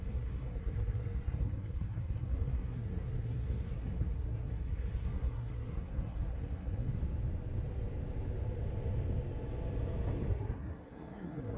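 Electric multiple unit approaching along an overhead-wired line and running past, with a steady low rumble that drops away about ten seconds in. Faint high bird chirps come in short groups over it.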